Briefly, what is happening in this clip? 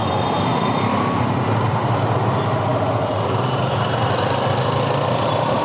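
Heavy city traffic at a standstill.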